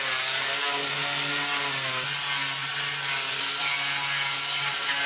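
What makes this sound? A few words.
electric sander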